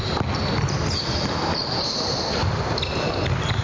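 A basketball bouncing irregularly on a hardwood gym floor, with sneakers squeaking as players cut and stop.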